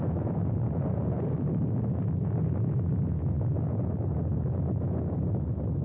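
Steady low rumble of the RDS-1 atomic bomb explosion, 22 kilotons, tape-recorded about 11 km away as the shock wave arrives. No single bang, just an even, deep rumble.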